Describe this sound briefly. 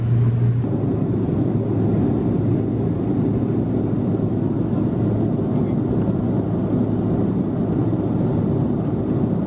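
Steady rumble of engines and airflow in the cabin of an Airbus A330-300 on approach.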